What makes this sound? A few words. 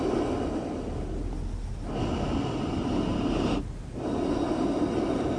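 breathing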